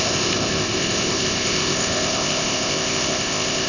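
Bee vacuum's motor running with a steady hum while its hose is worked at the comb to suck up bees.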